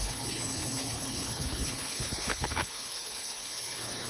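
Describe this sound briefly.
Multi-head ultrasonic welding robot running.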